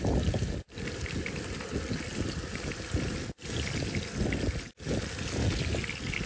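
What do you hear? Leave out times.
Fish fillets sizzling and spitting in hot oil in a frying pan on a camp stove, over a low wind rumble on the microphone. The sizzle breaks off for a moment several times.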